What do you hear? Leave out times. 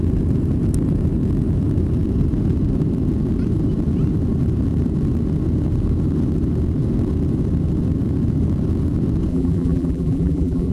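Steady, deep cabin noise of a Boeing 737-800 in flight: its CFM56-7B jet engines and the rushing airflow, heard from inside the cabin at a seat over the wing.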